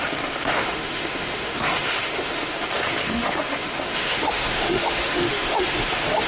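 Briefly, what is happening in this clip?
Steady rushing outdoor background noise like running water.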